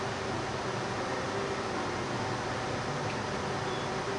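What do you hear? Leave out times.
Steady mechanical hum of room noise, like a running fan.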